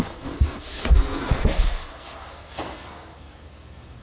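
A leather shoulder bag being handled and lifted onto the shoulder: a few short knocks and rustles, the loudest thump about a second in, then quiet.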